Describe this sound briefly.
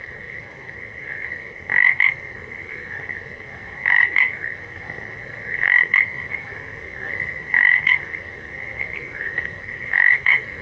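Honeybees buzzing around the entrances of their hive boxes, with a few low thumps.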